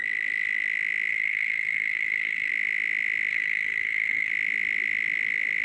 Loud cicada @ garden in Almada. Recorded with Zoom H6 XY stereo mic.